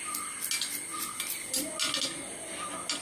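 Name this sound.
knife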